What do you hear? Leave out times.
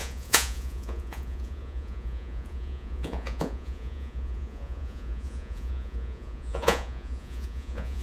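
Cardboard box and metal tin of a hockey card box being handled and unpacked on a table.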